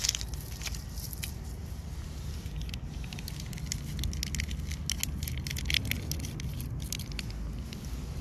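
Scattered sharp crackles and scuffs, thickest in the middle, over a steady low rumble.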